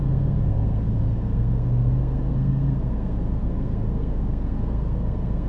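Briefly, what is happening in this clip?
Vehicles moving through a traffic checkpoint: a steady low engine rumble.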